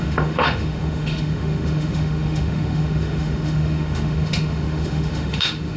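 Metal spoon clinking against a ceramic bowl while beaten egg is poured from it onto stretched dough: a few sharp clinks, the loudest near the start and the end, over a steady low hum.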